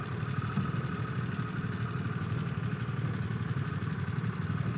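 Harley-Davidson Pan America's Revolution Max 1250 V-twin running at low revs while the motorcycle rolls slowly, a steady pulsing rumble heard from the rider's position. A faint whine falls in pitch just at the start.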